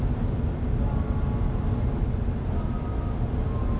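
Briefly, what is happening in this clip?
Steady road, tyre and wind noise inside the cabin of a BMW 330i (E90) at autobahn speed, with the 3.0-litre N52 straight-six running under it.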